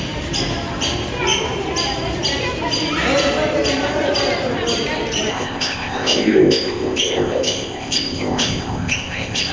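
Footsteps on a hard stone floor in a large hall, about two steps a second at walking pace, with the chatter of other people's voices.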